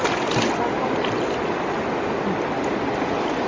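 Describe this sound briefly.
River water sloshing and swirling around people wading waist-deep, with a few small splashes.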